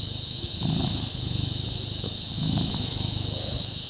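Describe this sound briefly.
British Shorthair cat purring faintly as it is stroked on the head.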